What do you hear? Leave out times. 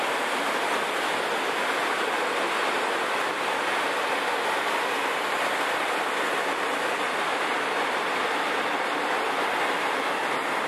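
Freight train of tank wagons rolling past, a steady rushing rumble of steel wheels on the rails.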